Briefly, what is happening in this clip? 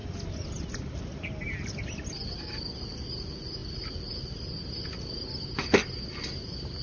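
Insects trilling.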